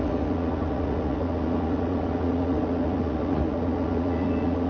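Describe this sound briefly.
Class 484 electric train standing at the platform, its onboard equipment humming steadily.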